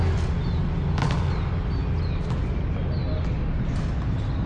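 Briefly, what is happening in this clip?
A basketball bouncing on an outdoor court, giving about four sharp knocks at irregular intervals over a steady low background rumble.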